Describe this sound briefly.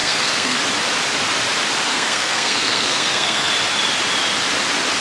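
Steady rush of a mountain stream.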